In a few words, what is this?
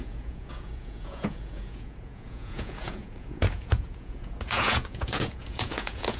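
shrink wrap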